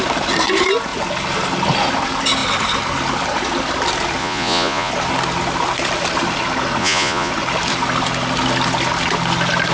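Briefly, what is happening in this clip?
Small creek waterfall trickling steadily. A few short clicks and knocks of camping gear being handled sound over it.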